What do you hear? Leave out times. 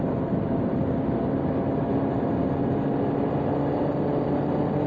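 Motorcycle engine under way.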